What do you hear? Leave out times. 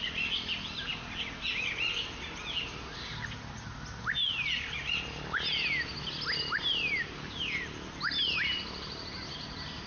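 Dawn countryside chorus of calling birds: a run of quick, falling whistled notes.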